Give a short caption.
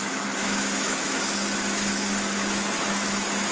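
Steady machine-like drone: a constant low hum under a loud hiss, unchanging throughout.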